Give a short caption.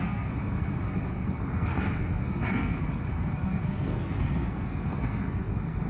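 Passenger coaches' wheels clacking over rail joints as the train rolls slowly into the station, over a steady low rumble.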